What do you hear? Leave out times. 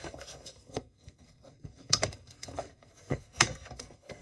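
Screwdriver clicking, knocking and scraping against the plastic case and metal parts of a vintage ITT rotary telephone as it is taken apart: irregular sharp clicks with rubbing in between.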